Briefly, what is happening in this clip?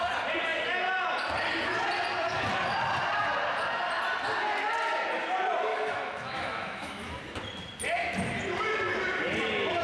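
Balls bouncing and hitting the floor in a large sports hall, amid many overlapping young voices calling and shouting, all echoing in the hall.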